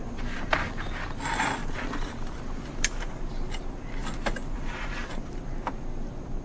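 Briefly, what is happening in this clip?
Light knocks and clicks of someone settling at a wooden table.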